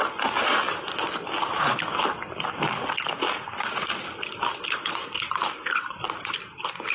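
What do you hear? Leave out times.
Shaved ice being bitten and crunched between the teeth in big mouthfuls: dense, irregular crackling crunches with chewing.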